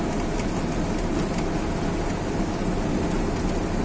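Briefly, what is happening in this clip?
Engine drone and tyre noise of a moving road vehicle, heard from inside the cab while it drives along an asphalt road.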